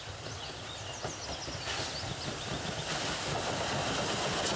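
Steam locomotive pulling passenger coaches as it approaches, the train noise growing steadily louder.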